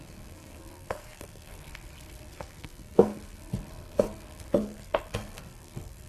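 Wooden spoon stirring wet cornbread dressing in a large bowl, the spoon knocking against the bowl's side: one knock about a second in, then a run of irregular knocks roughly every half second from about three seconds in.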